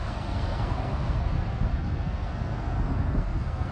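Heavy construction machinery's diesel engine running steadily, a low rumble with a constant hiss over it.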